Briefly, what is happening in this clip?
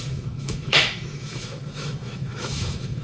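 Toyota RAV4 side-mirror plastic shell snapping into its clips as it is pressed on by hand.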